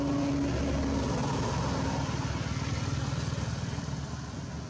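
Motor vehicle engine running close by: a steady hum over a low rumble, the hum sinking slightly in pitch in the first couple of seconds.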